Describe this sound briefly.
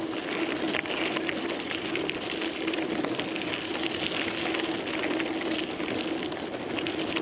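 Mountain bike rolling fast over a loose gravel track, heard from a handlebar camera: a loud, steady rush of tyre crunch and wind noise, full of fine gravel clicks.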